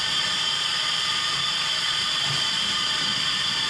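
Steam hissing steadily and loudly from a standing steam tank locomotive, LBSCR Billinton radial tank 0-6-2T No. B473.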